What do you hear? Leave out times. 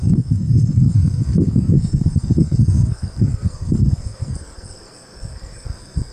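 Steady high-pitched chorus of insects in open pasture.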